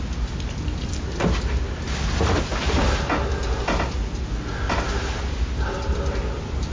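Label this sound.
footsteps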